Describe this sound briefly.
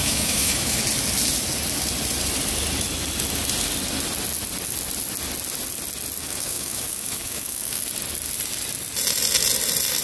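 MIG welding arc with metal-cored wire, crackling and hissing steadily as the weld is laid.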